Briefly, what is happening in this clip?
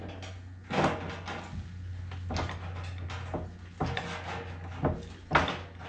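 Hand-lever bench shrinker-stretcher working the edge of a steel dash panel.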